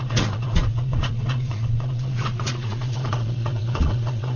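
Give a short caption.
Kenmore front-load washer's drain pump humming steadily, with irregular clicks and rattles through the hum. It is the sound of a bad drain pump, or of something stuck in it, on a washer that will not pump out its water.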